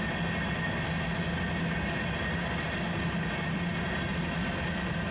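Loaded coal train's hopper cars rolling past, a continuous steady rumble of steel wheels on rail with a low hum running under it.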